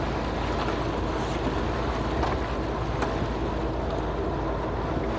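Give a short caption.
Truck driving on the highway in heavy rain: a steady engine drone under an even hiss of rain and tyres on the wet road.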